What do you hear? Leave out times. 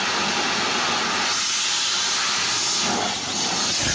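Fiber laser cutting machine cutting sheet metal: a steady hiss of assist gas jetting from the cutting head, dipping and resuming several times between cuts.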